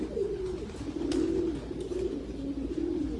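Racing pigeons in a loft cooing: a steady run of low, wavering coos.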